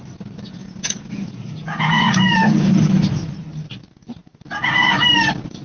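Two drawn-out animal calls, a longer one about one and a half seconds in and a shorter one about four and a half seconds in, each falling in pitch at the end. Two sharp clicks come before and during the first call.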